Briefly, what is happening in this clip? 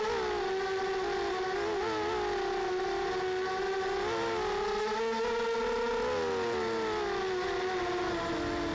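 Electric motors and propellers of an FPV drone, heard through its onboard camera.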